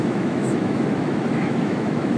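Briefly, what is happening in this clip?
Steady, even rushing noise of a jet airliner's cabin in flight, from the engines and the airflow over the fuselage, heaviest in the low range.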